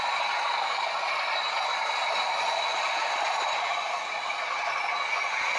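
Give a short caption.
OO gauge model train, a Bachmann Class 37 locomotive hauling a rake of hopper wagons, rattling and clattering steadily along the track with a constant high-pitched whine.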